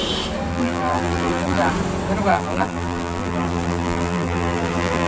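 Street traffic noise with vehicles passing, getting a little louder toward the end, with faint voices in the background.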